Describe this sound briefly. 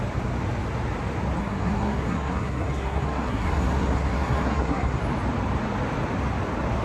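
Steady road noise of a vehicle on the move: a low engine and tyre rumble under a broad hiss.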